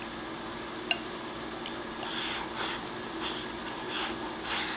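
Chopsticks click once against a ceramic bowl, then a run of about five short, wet slurps as soft egg and rice are shovelled into the mouth from the bowl's rim.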